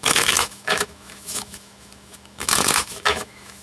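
A deck of Spanish playing cards being shuffled by hand in a few short bursts: the longest about half a second in, another near three seconds, with quiet gaps between.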